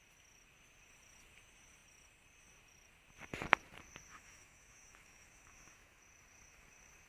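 Night insects trilling in a high, steady pulsing tone. About three and a half seconds in, a short burst of rustling ends in a sharp crack.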